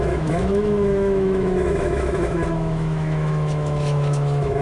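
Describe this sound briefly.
Ford Puma 1.7 four-cylinder engine, swapped into a Mk5 Fiesta and breathing through a 4-2-1 manifold and decat exhaust, heard from inside the cabin under hard track driving.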